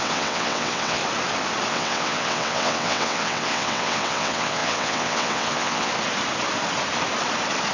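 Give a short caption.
Iwatani-Primus P-153 canister gas stove burning at a steady, even hiss under a pot of water that is heating but not yet boiling.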